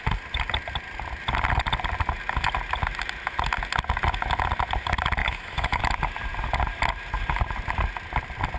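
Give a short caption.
Go-kart engine running at racing speed, its revs rising and falling through the corners, with wind buffeting the microphone.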